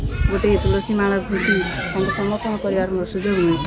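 A woman talking steadily into a handheld microphone, with a low rumble on the microphone during the first second.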